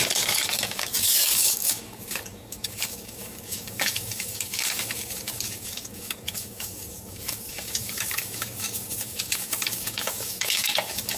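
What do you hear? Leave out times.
Vanilla sugar sachets being torn open and crinkled in the hands.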